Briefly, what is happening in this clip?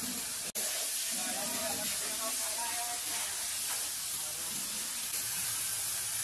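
Compressed-air spray gun hissing steadily as it sprays glaze onto a ceramic toilet body, with two very brief breaks in the sound.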